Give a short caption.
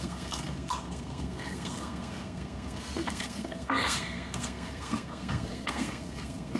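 Scattered clinks and knocks of a plate and a drinking glass on a kitchen counter during hurried eating.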